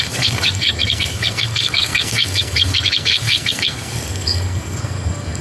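Recorded bird call played from an MP3 player as a lure for trapping birds: a rapid, even series of high chirps, about five a second, that stops about four seconds in.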